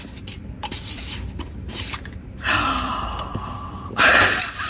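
A woman's breathy gasps of delight as a small round metal tin is opened to show jewelry pieces: softer rustling and handling at first, then two gasps, the louder one about four seconds in.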